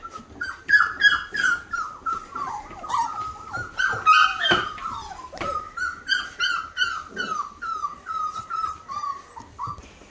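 Four-week-old flat-coated retriever puppies whining and yipping: a quick run of short, high cries, many falling in pitch, about two or three a second, starting about half a second in and stopping near the end.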